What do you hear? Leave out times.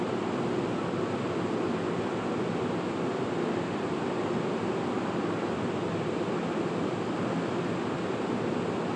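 Steady loud running noise of an NJ Transit bilevel commuter train standing at an underground station platform.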